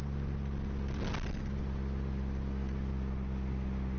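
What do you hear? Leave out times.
Four-cylinder engine of a 2000 Chevrolet Cavalier heard from inside the cabin, accelerating through the gears.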